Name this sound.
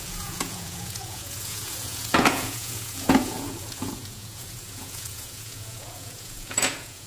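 frying food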